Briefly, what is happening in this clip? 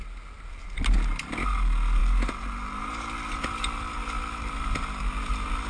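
Dirt bike engine running at a fairly even pace on a forest trail, its pitch bending slightly up and down.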